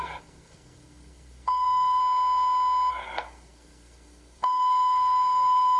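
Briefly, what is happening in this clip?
Fire dispatch alert tone heard over a radio: three steady high beeps, the first brief and the next two longer, each ending in a short burst of radio noise.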